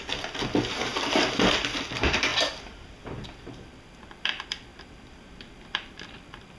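Rustling and scraping as the toy's hard plastic base is handled and shifted on a wooden table, with a few knocks, then quieter, with a few separate sharp clicks of a small Phillips screwdriver working at the stiff battery-cover screw.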